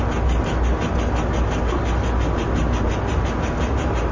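eSun 3D printing pen's filament-feed motor running steadily as it pushes PLA through the heated nozzle, a low whir with a fast, even ticking over it.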